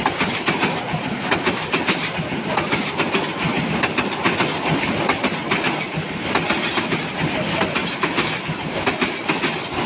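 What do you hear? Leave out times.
Passenger train passing close by at speed, a continuous rumble with the wheels clattering rapidly over the rail joints and a little wheel squeal.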